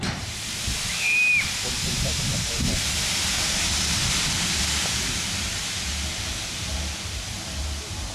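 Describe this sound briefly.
Narrow-gauge steam locomotive whistles.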